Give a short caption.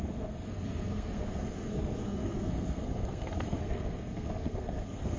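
Mountain bike rolling fast over a rocky trail: tyres on stone and gravel, the bike rattling with frequent clicks and knocks, under a steady rush of wind on the microphone.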